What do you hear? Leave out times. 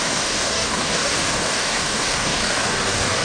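A forest waterfall and its white-water stream rushing in a steady, even roar of falling water.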